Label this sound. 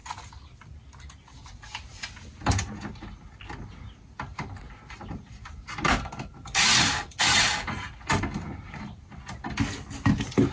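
screwdriver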